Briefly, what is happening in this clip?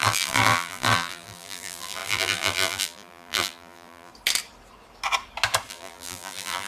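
Screwdriver backing out the small screws from the plastic underside of an HP Pavilion dv6000 laptop: short stretches of scratchy turning, broken by irregular sharp clicks and taps.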